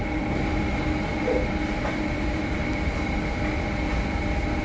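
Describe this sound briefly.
Steady mechanical hum of kitchen equipment.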